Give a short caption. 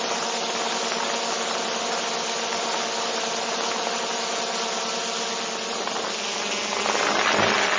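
DJI Mavic 2 Zoom quadcopter's motors and propellers whining steadily in flight, heard from a camera slung just beneath them.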